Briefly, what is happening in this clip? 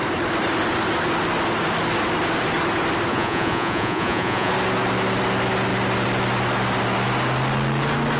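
Supercharged nitro-burning Hemi V8 of an NHRA funny car running in the pits during a warm-up. It is loud and continuous.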